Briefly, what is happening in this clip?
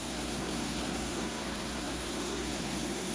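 Pressure washer spraying a soaked wool rug, the jet hissing steadily into the wet pile over a constant pump hum.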